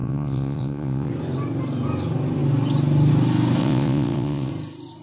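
A motor vehicle's engine passing by, growing louder to a peak about three seconds in and then fading away quickly near the end.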